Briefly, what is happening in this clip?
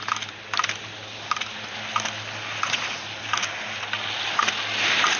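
Slalom skis scraping and carving across hard-packed snow, with sharp clacks as the racer knocks the hinged slalom poles aside, over a steady low hum.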